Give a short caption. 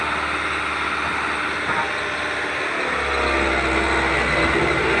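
Farm tractor's diesel engine running as it drives slowly past pulling a water tanker.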